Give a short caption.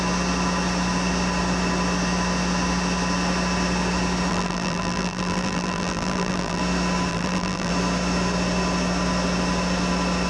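1983 Monarch 10EE toolroom lathe with its 5 hp DC variable-speed drive, running steadily at 2,000 RPM under power feed on a finish cut in 12L14 steel: a strong, even hum with several steady whining tones that never change pitch.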